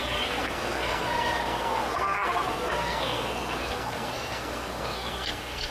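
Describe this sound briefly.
Heron calls from a wildlife recording.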